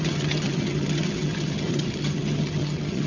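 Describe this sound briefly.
A Toyota Rush driving in heavy rain, heard from inside the cabin: a steady engine hum under a hiss of rain and wet tyres.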